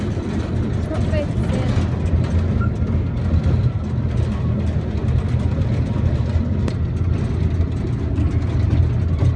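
Small passenger train carriage running along its track: a steady low rumble.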